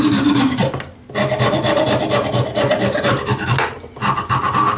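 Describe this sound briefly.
The small double-toothed wood saw of a Victorinox Camper Swiss Army knife sawing back and forth through a damp, medium-hard branch about 18 mm thick. The sawing comes in three bouts of quick strokes with short breaks between them, and goes clean through the branch.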